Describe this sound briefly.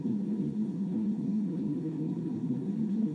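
Upright vacuum cleaner running at a steady pitch and level, a constant motor hum over rushing air noise. It is heard through the walls of a VOMO portable vocal booth, which muffle it somewhat.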